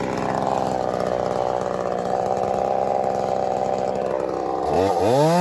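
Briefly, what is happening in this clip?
Two-stroke chainsaw idling steadily while its carburetor adjustment screw is turned with a small screwdriver.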